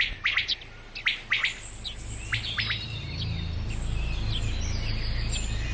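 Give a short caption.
A courting male common quail calling in short, sharp notes in quick clusters.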